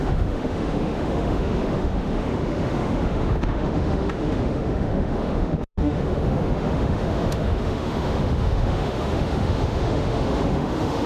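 Wind buffeting the microphone over the wash of surf on the beach, a loud, steady rumbling noise. It cuts out for an instant about halfway through.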